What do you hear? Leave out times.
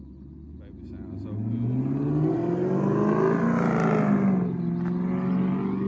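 Red Chevrolet Camaro driving off along the street.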